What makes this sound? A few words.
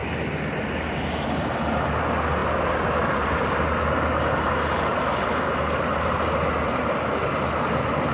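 stream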